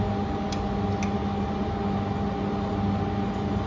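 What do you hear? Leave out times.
A 200W mold laser welding machine running while it welds stainless steel pipe turning in its chuck: a steady hum with a constant mid-pitched tone.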